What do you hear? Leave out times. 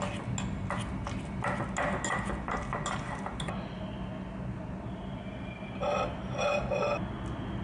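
A metal fork clinking and scraping against a ceramic bowl in quick, repeated strokes, mashing potatoes.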